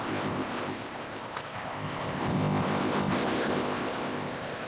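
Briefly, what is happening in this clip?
Ocean surf washing onto a beach.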